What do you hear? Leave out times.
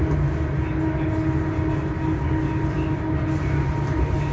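Hitachi Class 385 electric multiple unit heard from inside while running at a steady speed: a constant hum and whine from the traction motors, holding a steady pitch, over the rumble of the wheels on the rails.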